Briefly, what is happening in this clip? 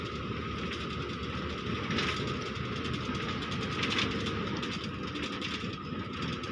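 Bus running steadily along a road, heard from inside at an open window: continuous engine and road rumble with wind noise and a steady whine.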